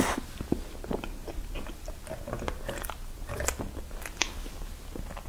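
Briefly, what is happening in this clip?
Mouth sounds of a person eating soft layered push-pop cake: bites and chewing, with scattered sharp clicks.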